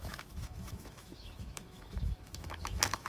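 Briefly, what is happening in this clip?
Crinkling and rustling of a flour bag's packaging as it is pulled open, in a quick run of sharp crackles.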